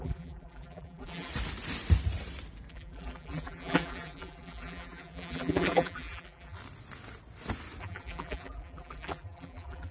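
Rustling and handling noise as gloved hands rummage through a cardboard box, moving a zippered bag and plastic laptop parts, with scattered clicks and a few louder knocks.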